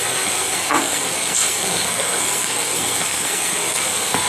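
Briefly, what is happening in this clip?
Goat meat and spices sizzling quietly and steadily in mustard oil in an aluminium pot.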